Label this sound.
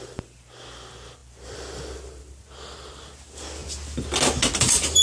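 breathing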